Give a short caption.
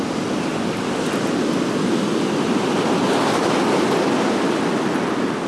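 Surf breaking on a beach.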